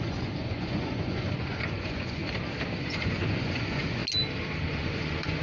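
Steady low engine and road rumble of a GAZelle van driving slowly, heard inside the cab. There is a sharp click about three and a half seconds in and a lighter one a second later.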